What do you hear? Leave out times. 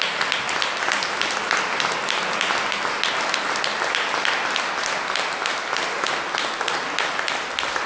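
Audience applauding steadily for the whole stretch, with one nearby pair of hands clapping louder and fairly evenly above the rest.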